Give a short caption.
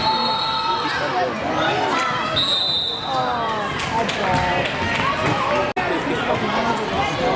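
Basketball dribbled on a hardwood gym floor amid steady chatter and shouting from players and spectators, echoing in a large hall. About six brief high-pitched chirps cut through at intervals.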